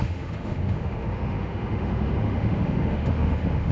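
Heavy truck engine running with low road rumble, heard from inside the cab as the truck drives slowly along a town street.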